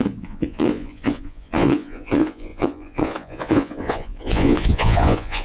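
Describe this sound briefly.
Ice cubes frozen with matcha tea powder being bitten and chewed.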